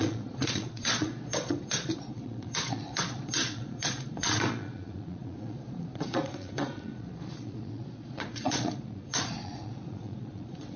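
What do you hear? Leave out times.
Knife chopping boiled elephant foot yam and potato.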